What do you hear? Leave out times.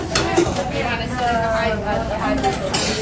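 Buffet clatter: metal serving tongs and utensils clinking against stainless-steel food pans and plates, a few sharp clinks over background chatter.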